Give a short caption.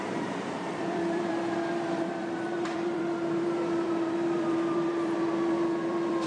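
Fire apparatus engine running at a steady raised speed, a loud even hum.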